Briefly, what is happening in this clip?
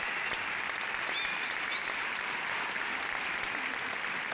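Large audience applauding steadily, a dense patter of clapping hands.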